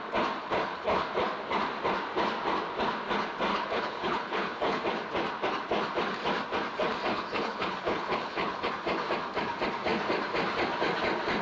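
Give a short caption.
Romanian steam locomotive 131 060 starting away and accelerating hard.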